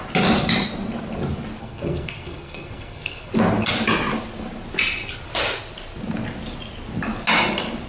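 Metal spoons and forks clinking and scraping against a dish, in scattered short strikes during eating.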